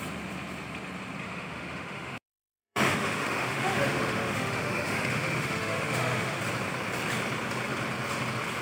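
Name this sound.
bus engine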